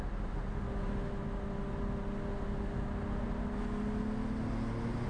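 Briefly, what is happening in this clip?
Nissan Skyline R33 GT-R's 2.6-litre twin-turbo straight-six (RB26DETT) with tyre and road noise, heard from inside the cabin: running at a steady cruise.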